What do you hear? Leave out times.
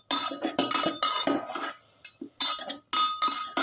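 Perforated metal spoon scraping and clinking against a steel pot as marinated fish pieces are stirred.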